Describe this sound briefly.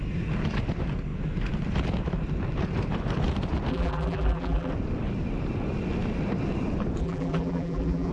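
Wind rushing loudly over the microphone on a mountain bike ridden through a cross-country race course, with frequent short knocks and rattles as the bike runs over the trail. A faint high whine comes and goes several times.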